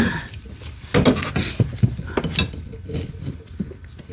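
Gloved hands working a rubber heater hose and its clamp onto a plastic coolant connector pipe in an engine bay. A quick run of sharp clicks and knocks, then softer rustling and handling.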